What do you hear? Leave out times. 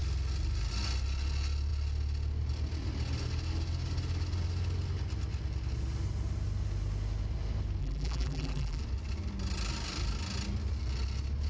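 Scania N230UD OmniCity bus's five-cylinder diesel engine heard from inside the bus as it drives, a steady low growl whose note steps up and down several times as the bus pulls along and eases off.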